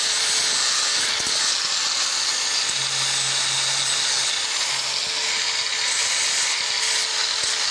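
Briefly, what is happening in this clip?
Electric angle grinder with an abrasive disc grinding down fresh welds on a steel bracket: a loud, hissing grind whose pitch and load shift a few times as the disc is pressed on and eased off.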